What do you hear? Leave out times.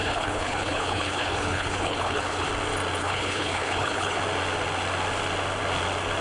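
John Deere tractor's diesel engine running steadily under load while pulling a disc harrow through dry soil, a constant low drone.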